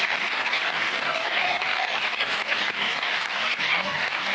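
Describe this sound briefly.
Audience applauding steadily, dense clapping from many hands.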